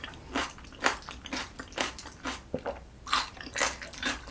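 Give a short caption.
Close-miked mouth sounds of someone eating jjajangmyeon: wet slurping and chewing of sauce-coated noodles, a dense run of short smacks and clicks.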